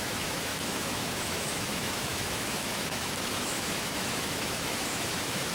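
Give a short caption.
A steady woodland hiss with a few faint ticks, likely a gray squirrel moving through dry fallen leaves.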